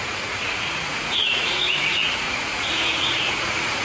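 Steady hiss and bubbling of air-lift sponge filters aerating rows of fish tanks, over a faint low hum. Short high bird calls come in about a second in and again near three seconds.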